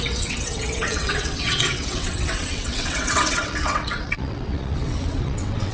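Milk pouring from a glass measuring jug into a saucepan, splashing and gurgling as the pan fills, thinning out about four seconds in.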